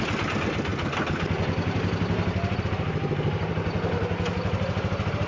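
A small vehicle engine running steadily close by, with a fast, even putter and a pitch that holds level.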